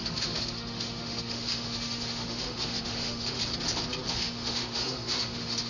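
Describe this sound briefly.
Nissan Micra 1.0 rally car's engine heard from inside the cabin at speed on gravel.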